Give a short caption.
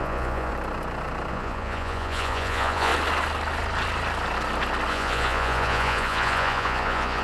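Mitsubishi Pajero V60's 3.2 DID turbodiesel running steadily under the rushing noise of a tyre rolling over grass and gravel, heard close to the wheel, with scattered ticks of grit and stones.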